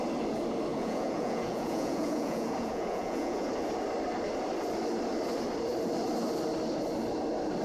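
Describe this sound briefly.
Passenger train running at speed, heard from inside a carriage by the window: a steady loud rumble of wheels on rail, with a few sharp clicks now and then.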